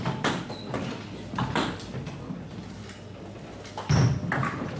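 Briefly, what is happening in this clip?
Table tennis ball clicking off bats and the table in a doubles rally: two single clicks early on.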